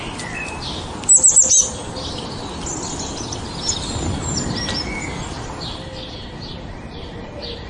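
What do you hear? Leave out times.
Small birds chirping.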